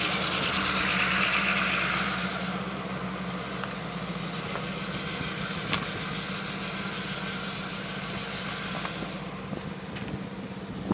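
A vehicle engine hums steadily. A rushing hiss over it fades out about two seconds in.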